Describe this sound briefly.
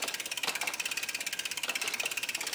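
Bicycle rear wheel's freewheel ratchet ticking fast and steadily as the wheel is turned by hand, its pawls clicking over the ratchet teeth.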